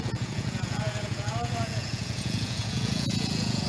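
Motorcycle engine idling close by, a steady rapid chug of about ten beats a second, a little louder near the end.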